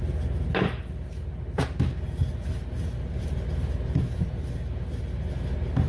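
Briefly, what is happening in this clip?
Wooden rolling pin rolling out puff pastry dough on a counter.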